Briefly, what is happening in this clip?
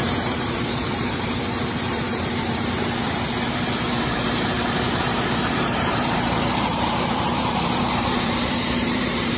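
Ackley Machine Corp tablet printer running.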